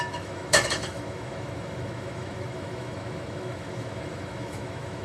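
Cookware clinking: a short ringing clink, then a sharp metal knock about half a second in as the frying pan is handled and set back, over a steady low hum.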